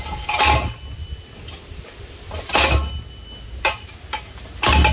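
Three heavy thuds about two seconds apart, with a lighter knock between the last two, as a steel deep-well pipe is pounded down into the ground by hand.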